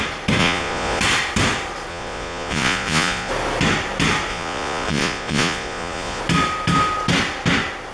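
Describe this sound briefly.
Rubber mallet knocking the ends of a steel shelf-rack beam down into the slots of the corner uprights.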